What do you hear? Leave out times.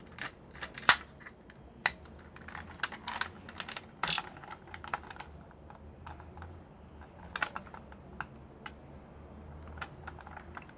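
Hard plastic parts of a vintage Powermaster Optimus Prime Transformers toy clicking, knocking and rattling as they are handled, folded and snapped together.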